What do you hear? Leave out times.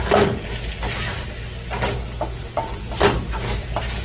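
A spoon stirring diced potatoes as they fry in a white enamel pot, scraping through them with several sharp knocks against the pot, over a soft steady sizzle.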